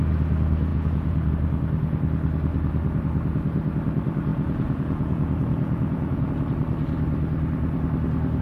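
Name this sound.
boat engine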